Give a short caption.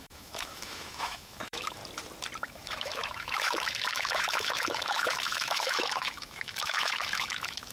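Water sloshing and trickling in irregular bursts as food is rinsed and washed by hand in shallow stream water.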